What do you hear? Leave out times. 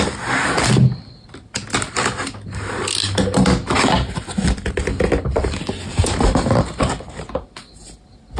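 Cardboard retail box of a keyboard-and-mouse set being handled and opened: irregular scraping, tearing and crinkling with small knocks.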